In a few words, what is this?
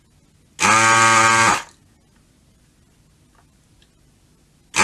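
vacuum pump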